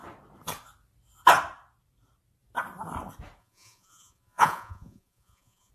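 French bulldog barking into the couch cushions: about five short barks a second or so apart, the loudest about one and a half and about five seconds in, a faint one near the end.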